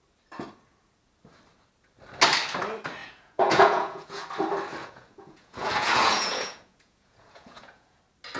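Intermittent clunks, scrapes and rattles of parts and hand tools being handled on a concrete shop floor, with the loudest knocks and shuffles between about two and a half and six and a half seconds in.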